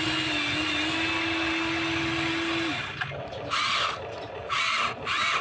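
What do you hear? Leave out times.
Huina 1593 remote-control excavator's electric motors and plastic gearboxes whining as the boom, arm and bucket move, a steady hum that steps up and down in pitch as different functions run.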